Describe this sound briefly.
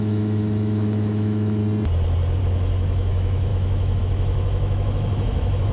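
Single-engine Piper Archer's piston engine and propeller droning steadily on final approach.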